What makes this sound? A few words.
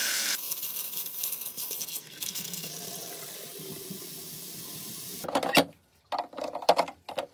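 faucet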